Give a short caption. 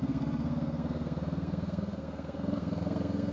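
Honda Rebel 500's parallel-twin engine running at low road speed.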